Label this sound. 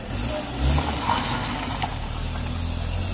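car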